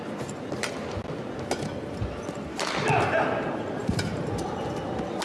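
Badminton rally: racquets striking the shuttlecock in a series of sharp smacks, roughly one a second, with a brief squeak of shoes on the court about three seconds in.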